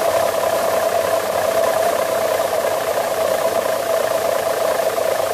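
Home-built Bedini-style pulse machine running with a steady hum, an even mid-pitched tone that holds without change.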